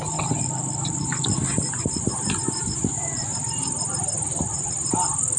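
Crickets chirping at night: a steady high trill with an evenly pulsed chirp over it. Scattered soft knocks and clicks sound through it.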